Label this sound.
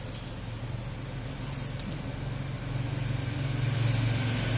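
vehicle engine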